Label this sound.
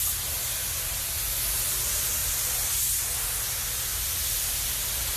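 spray gun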